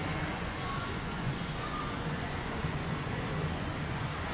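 Street traffic ambience: motorcycle and car engines running steadily on the road alongside, with faint voices in the background.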